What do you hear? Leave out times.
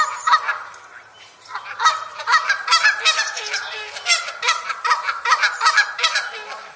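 Canada geese honking: rapid runs of short, overlapping honks from several birds, in bouts separated by brief pauses.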